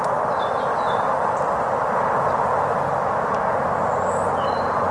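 A few short, high bird chirps, a couple near the start and a couple more near the end, over a steady hiss.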